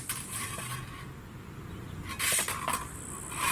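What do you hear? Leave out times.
Steel swords and buckler meeting in a slow bind: a handful of light metallic clinks and short scrapes.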